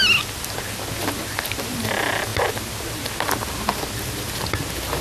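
A newborn Bengal kitten gives one short, high, wavering squeak. A few sharp clicks follow, the sharpest about two and a half seconds in.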